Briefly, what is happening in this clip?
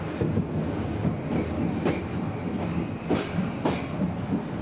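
Passenger train carriages running along the line: a steady rumble of wheels on rails, with irregular clicks and knocks as the wheels cross rail joints and points.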